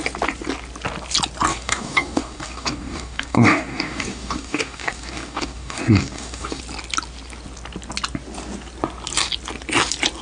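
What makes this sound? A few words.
chewing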